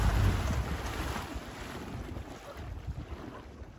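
Small boat's outboard motor humming, dying away about half a second in, leaving wind on the microphone and water lapping that grow steadily quieter.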